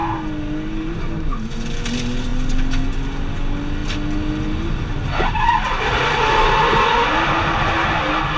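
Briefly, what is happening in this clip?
Nissan Skyline ER34's straight-six engine revving up and down through a drift, heard from inside the cabin. The tyres squeal in two long stretches.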